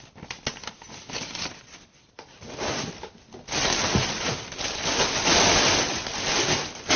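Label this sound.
plastic bag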